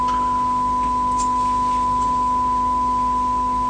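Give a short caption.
Steady test tone from a signal generator, demodulated and played through a Bush DAC10 valve radio's loudspeaker.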